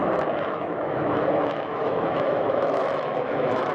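Avro Vulcan jet bomber's four Rolls-Royce Olympus turbojets running loud and steady as the aircraft banks overhead.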